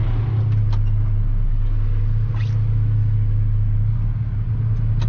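Truck engine running steadily, a continuous low drone, with a few faint clicks.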